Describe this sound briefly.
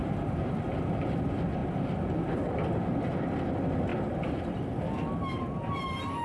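Open-air rail cart running along the track, a steady rumble of wheels on rail.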